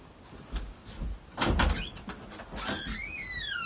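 A few soft thumps, then a door's hinge creaks in a falling squeal for about a second and ends in a sharp knock.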